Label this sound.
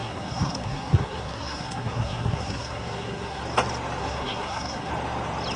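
vehicle engine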